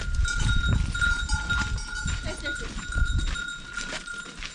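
A herd of goats milling about, with a few short bleats. A steady high-pitched tone runs underneath, and a low rumble fades out about three and a half seconds in.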